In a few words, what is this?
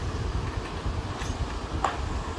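traffic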